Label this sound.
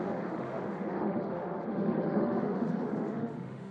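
jet aircraft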